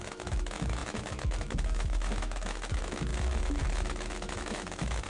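Black Cat "Great Barrier Reef" firework fountain burning: a steady spray of sparks hissing, with rapid, dense crackling from its crackle effect.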